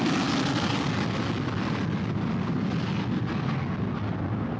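A fighter jet's twin engines running at full afterburner on a takeoff roll: a loud, steady rushing noise that grows duller near the end.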